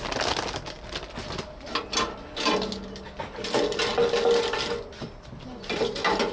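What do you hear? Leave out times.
Metal clattering and clinking in repeated bursts with short pauses, some hits leaving a brief ring.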